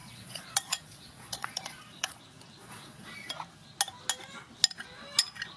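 A metal spoon stirring a tamarind sauce in a ceramic bowl, clinking sharply against the bowl's side over a dozen times at irregular intervals.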